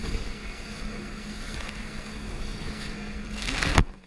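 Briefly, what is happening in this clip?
Jet ski engine running at speed over a steady wash of water and spray.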